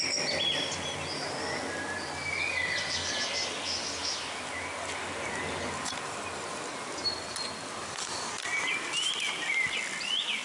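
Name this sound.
airliner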